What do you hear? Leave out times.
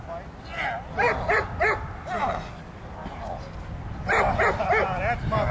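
A young German Shepherd making short vocal sounds while it grips a bitesuit sleeve, mixed with a man's voice, in three bursts.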